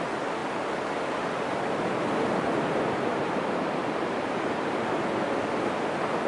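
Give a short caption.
Surf of the Sea of Japan washing up a flat sandy beach: a steady rushing wash that swells and eases slowly.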